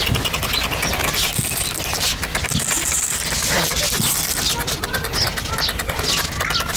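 Seed being scattered by hand onto cardboard lids, heard as many faint small clicks and patters, with a few faint bird chirps in the second half.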